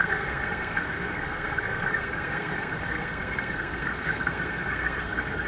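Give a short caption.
Small waterfall pouring steadily into an indoor koi pond, a faint, even splashing of flowing water.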